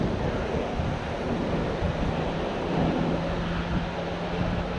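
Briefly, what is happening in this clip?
Wind buffeting the microphone, a dense low rumbling noise.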